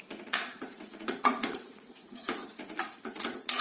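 A steel spoon stirring a thick, wet dal and greens mixture in a stainless steel pot, clinking and scraping against the pot's sides and bottom about eight times at an uneven pace.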